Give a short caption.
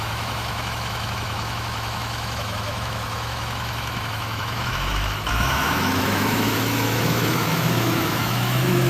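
Truck engine idling, a steady low hum.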